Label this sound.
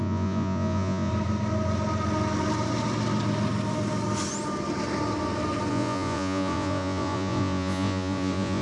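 freight train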